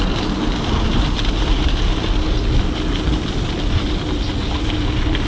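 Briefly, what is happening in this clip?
Bicycle riding along: tyre noise on pavement and a gravel path with a crackling crunch, wind rumbling on the handlebar camera's microphone, and a few clicks and rattles from the bike.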